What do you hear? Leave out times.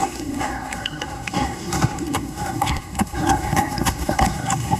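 A three-month-old Shiba Inu puppy's teeth gnawing and scraping on the edge of a wooden bowl stand, teething: irregular clicks and scrapes.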